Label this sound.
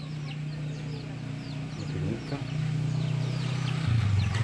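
engine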